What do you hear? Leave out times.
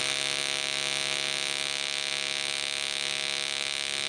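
AC TIG welding arc on aluminum pipe, a steady buzz as puddles are laid down at about 90 amps.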